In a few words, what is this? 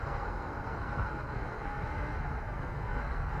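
vehicle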